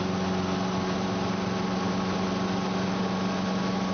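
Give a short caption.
Cabin noise of a single-engine Cessna in flight: its piston engine and propeller make a loud, steady drone.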